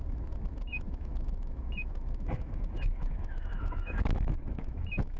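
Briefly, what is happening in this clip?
Dashcam audio of car crashes.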